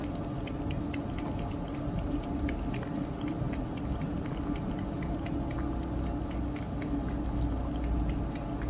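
A cat lapping liquid from an open metal food tin, making many small wet clicks, over a steady low hum.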